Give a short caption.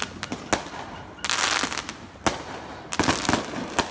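Fireworks going off: many bangs and crackling pops.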